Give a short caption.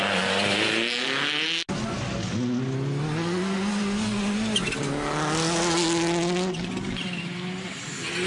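Subaru Impreza WRC rally car's turbocharged flat-four engine revving hard at speed in several passes, its pitch climbing through each gear and dropping sharply on shifts and lifts. Tyres scrabble on the loose surface.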